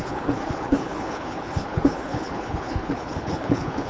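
Marker writing on a whiteboard, faint, with small irregular ticks and scratches as a word is written out.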